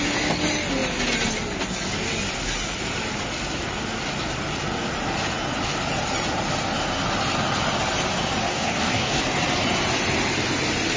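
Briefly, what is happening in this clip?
Heavy diesel lorries driving past on a rough highway: steady engine and tyre noise, with engine notes rising and falling as trucks pass.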